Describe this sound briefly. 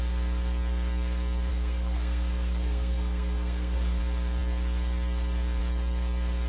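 Steady electrical mains hum with a faint hiss, unchanging throughout.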